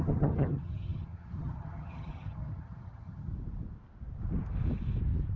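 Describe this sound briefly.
Wind gusting against the microphone in loud low rumbles that come and go, with water sloshing at the bank.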